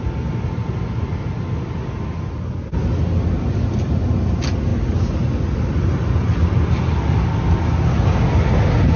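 Gas furnace running with a steady rumble, broken by a short cut about three seconds in.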